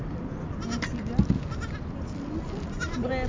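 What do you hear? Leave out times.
Goats bleating now and then, with occasional sharp clicks and knocks.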